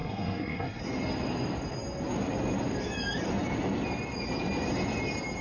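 E657 series limited express electric train rolling along the platform, its wheels squealing with thin high tones over the rumble of the wheels on the rails.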